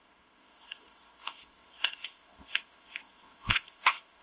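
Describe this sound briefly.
Computer keyboard keystrokes.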